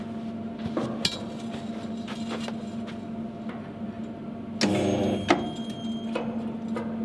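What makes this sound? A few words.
MIG welder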